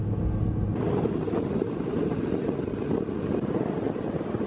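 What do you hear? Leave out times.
Ranger bass boat's outboard motor running at speed, with wind and water rushing past.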